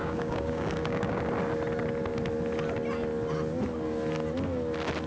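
Motorboat engine running steadily at speed over a constant rush of wind and water. Its pitch briefly jumps up twice in the second half, as the revs change while the boat moves over the water.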